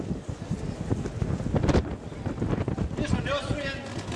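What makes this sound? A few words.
crowd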